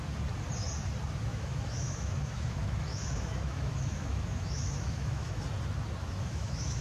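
A short, high-pitched animal chirp repeating about once a second, over a steady low rumble.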